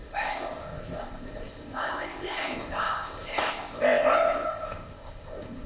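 Short, loud shouts from people during a HEMA fencing exchange, several separate calls, the loudest a little after the middle, echoing in a large sports hall. A sharp crack comes just before the loudest shouts.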